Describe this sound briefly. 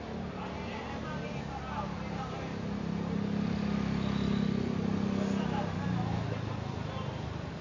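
Busy street traffic of motorcycles and cars moving past.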